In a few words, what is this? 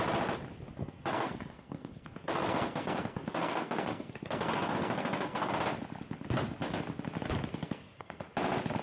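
machine gun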